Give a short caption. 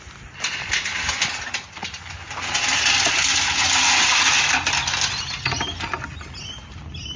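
Wet brass rifle cases sliding and clinking together inside a tilted cement-mixer drum as the dirty, soapy tumbling water is poured off into a plastic bucket.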